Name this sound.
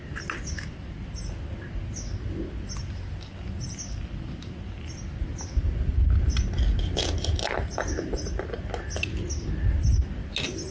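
toy fruit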